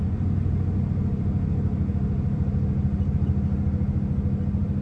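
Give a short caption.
Log truck's diesel engine droning steadily in the cab while driving, with road noise.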